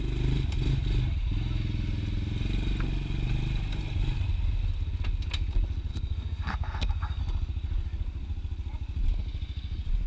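Honda TRX90 ATV's small single-cylinder four-stroke engine running with a steady low pulse while still warming up from cold, with a few light clicks and knocks around it.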